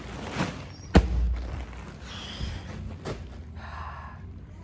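Handling noise as the phone camera is moved about, rustling with a few clicks and one sharp thump about a second in.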